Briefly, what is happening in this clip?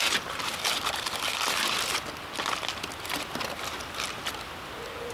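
Foil wrapping crinkling and crackling as a parcel of campfire-cooked potatoes is opened to check them.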